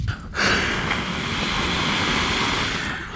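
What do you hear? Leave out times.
A person blowing steadily on smoldering tinder to coax a campfire into flame.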